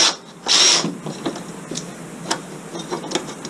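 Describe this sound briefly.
Cordless drill-driver spinning screws out of the plates over a lawnmower's wheel drive in about ten short bursts.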